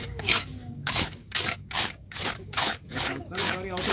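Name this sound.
scrubbing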